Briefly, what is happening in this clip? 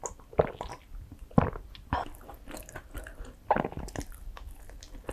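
Close-miked biting and chewing of a soft, cream-filled bagel sandwich: wet mouth sounds with many small, irregular clicks and smacks.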